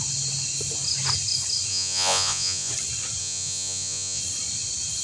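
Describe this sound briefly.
Night insects in the undergrowth: a steady high insect drone.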